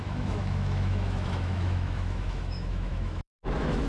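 Motorcycle engine running close by, a steady low hum. It cuts off abruptly about three and a half seconds in, followed by shop chatter.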